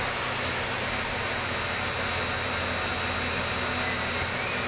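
A powered-on CRT television chassis with its back off, giving a steady high-pitched whine over a faint hiss and low hum.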